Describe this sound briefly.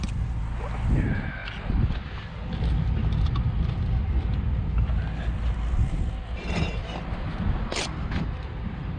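Bricklaying work: a steel trowel scraping and knocking against clay bricks and mortar in scattered short strokes, over a steady low rumble.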